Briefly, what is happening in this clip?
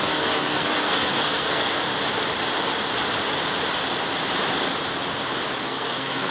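Steady rush of wind over the microphone while riding a Honda CBR600 F4i sport bike at road speed, with the bike's inline-four engine a faint steady hum underneath.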